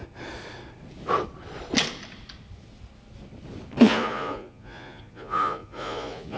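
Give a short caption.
A man breathing hard in forceful, hissing exhales during a set of barbell deadlifts, with a few sharp knocks spread through the set.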